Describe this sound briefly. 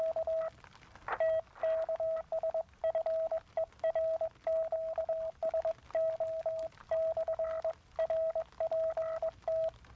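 Morse code (CW) heard from a (tr)uSDX QRP transceiver's speaker: a single steady mid-pitched tone keyed on and off in dots and dashes, a station's CW signal being copied on the 40 m band.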